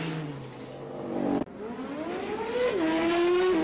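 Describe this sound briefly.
Sportbike engines revving hard as the motorcycles ride past, the pitch climbing and dropping sharply with each shift.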